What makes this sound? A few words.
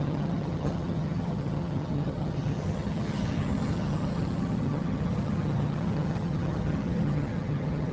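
road traffic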